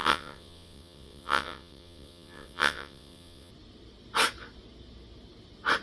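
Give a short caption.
A man crying.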